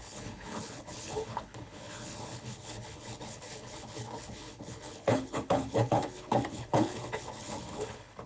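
A metal door threshold strip being scrubbed clean at a sink, a steady rhythmic rubbing. About five seconds in comes a quick run of short, loud sounds.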